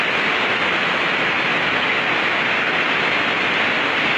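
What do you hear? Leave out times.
Mountain river rushing over rocks and small cascades: a steady, unbroken rush of water.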